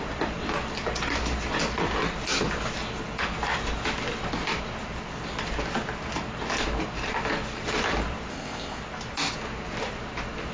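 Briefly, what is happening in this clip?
Irregular light clicks and taps of electrical wires and plastic wire nut connectors being handled and arranged, with a few sharper knocks, over a faint low steady hum.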